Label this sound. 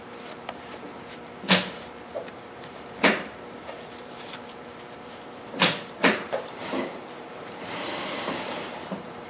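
sewing machine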